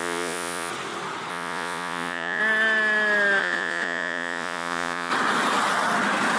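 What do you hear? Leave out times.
Road traffic with vehicle engines running.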